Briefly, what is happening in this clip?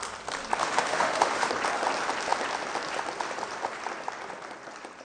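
Applause.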